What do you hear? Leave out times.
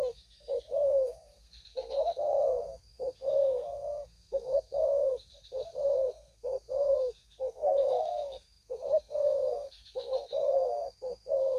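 Spotted doves cooing: a long, steady run of low, rounded coos in short groups of three or four notes, one group following another with brief pauses.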